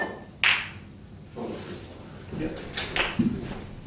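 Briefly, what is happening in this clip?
A snooker cue tip strikes the cue ball, and a moment later the cue ball hits the object ball with a sharp, ringing click, the loudest sound here. Smaller knocks and low thuds follow as the balls run on and drop.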